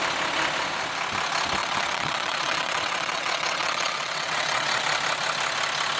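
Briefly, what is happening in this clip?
Diesel engine of a 2006 International hauler truck running steadily.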